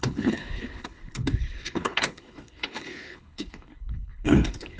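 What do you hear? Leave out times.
Hand tools working a 13 mm bolt on a truck's front suspension: irregular metallic clicks, knocks and clinks, with a few short spells of rapid ratchet-like clicking.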